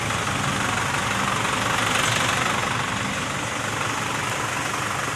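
A vehicle engine idling steadily, with a slight swell about two seconds in.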